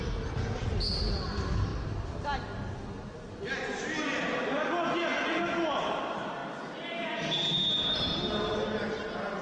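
Futsal play echoing in a large sports hall: the thuds of a futsal ball being kicked and bouncing on the wooden floor, under indistinct shouting from players and onlookers. A short, steady high-pitched squeak comes about seven and a half seconds in.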